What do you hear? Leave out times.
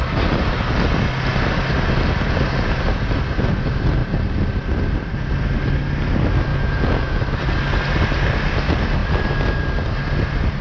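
Wind rushing over the action camera's microphone at about 65–75 km/h, over the steady running of a Yamaha MT-03's parallel-twin engine at cruise.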